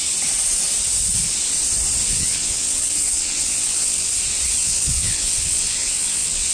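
A steady, high-pitched chorus of insects such as crickets, swelling gently about once a second, with a few soft low thuds of footsteps underneath.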